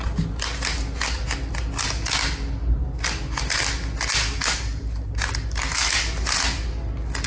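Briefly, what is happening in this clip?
Qiyi MS 3x3 magnetic speed cube being turned fast: quick, irregular plastic clicks and clacks of the layers snapping round.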